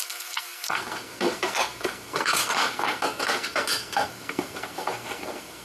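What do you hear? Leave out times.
Scattered metal clicks, taps and rattles of hand work on a steel rackmount computer case as a power supply is fitted: screwdriver, screws and cable connectors.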